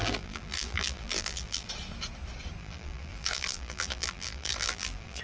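Short, sharp clicks and snips as the plastic packaging of a replacement MacBook Air trackpad is cut open. They come in two bunches with a pause of about a second and a half between them.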